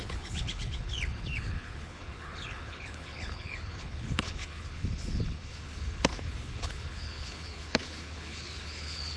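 Small birds chirping faintly in the trees over a steady low rumble, with a few sharp clicks spread through it.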